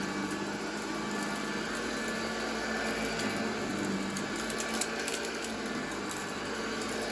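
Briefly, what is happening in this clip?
Vintage Hoover Junior upright vacuum cleaner running steadily while pushed back and forth over a shag rug, sucking up sawdust: a constant motor hum and airflow with a few faint ticks.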